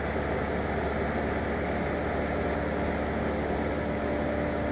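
Cessna 172's piston engine and propeller running steadily in flight, a constant drone heard from inside the cockpit.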